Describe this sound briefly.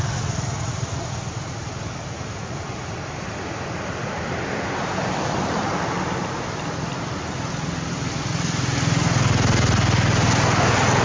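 Road traffic passing.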